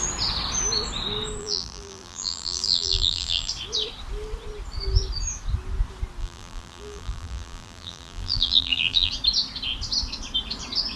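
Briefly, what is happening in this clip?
Small songbirds chirping and trilling faintly in the background, in clusters of quick high notes that come and go.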